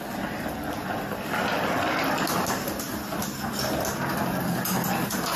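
Wheels of a child's trolley school bag rumbling as it is pulled across a tiled floor, with a few light clicks.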